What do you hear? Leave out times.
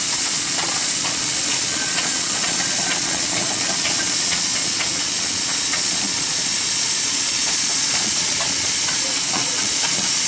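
Steam road roller letting off steam: a loud, steady hiss that does not change.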